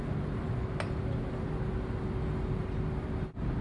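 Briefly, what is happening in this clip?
Steady low machine drone with a constant hum, from the running iron-melting furnace, with scattered light metallic clicks as the tap hole is worked open and molten iron runs into the ladle.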